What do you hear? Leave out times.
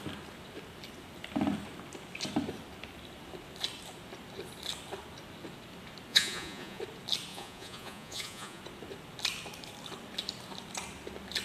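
A man chewing mouthfuls of roast pork and rice, with faint, wet mouth clicks and smacks at irregular intervals.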